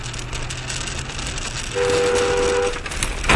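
Driving noise inside a car, then a two-tone car horn sounding for about a second, followed near the end by the loud crash of a collision.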